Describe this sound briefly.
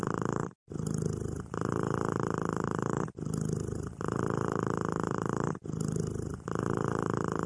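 Highlander lynx-hybrid cat purring steadily.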